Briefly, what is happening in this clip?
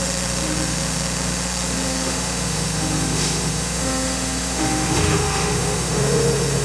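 Steady electrical mains hum through the church sound system, with faint, soft held keyboard notes under it.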